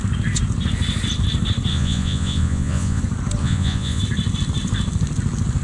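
Low, irregular rumble of wind buffeting the microphone in an open field, with a faint high-pitched chirping in quick pulsed runs twice.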